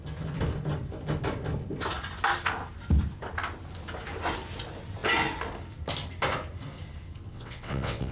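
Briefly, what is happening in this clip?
Irregular metallic clicks, clinks and rattles of hand tools and parts in a sheet-metal fluorescent light fixture as the ballast is unfastened with a quarter-inch nut driver and its wires are handled.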